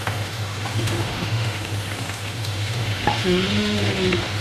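Chicken pieces frying in spice paste in a pan with a steady sizzle, while a utensil stirs and turns them, making a few sharp clicks against the pan.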